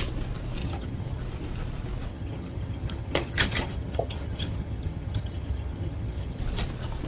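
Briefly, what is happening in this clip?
Crispy KFC fried chicken being torn apart by hand and chewed: irregular sharp crunches and crackles, a few of them louder, over a faint steady low hum.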